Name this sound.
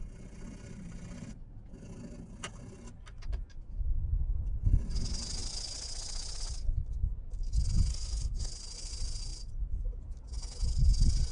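hacksaw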